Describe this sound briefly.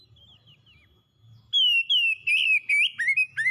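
Oriental magpie-robin singing loudly.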